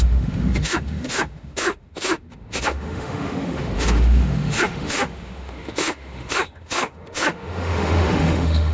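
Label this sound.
hand tools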